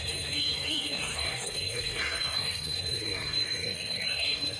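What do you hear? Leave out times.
Outdoor garden ambience: small birds chirping with many short, arching calls, over a steady high-pitched tone and a low background hum.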